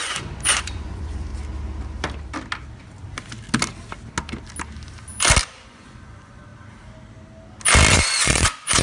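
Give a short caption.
Milwaukee M18 Fuel 3/8-inch compact brushless cordless impact wrench hammering on bolts. It starts with short bursts of rapid impacting.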